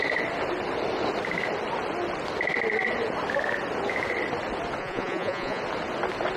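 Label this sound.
animal call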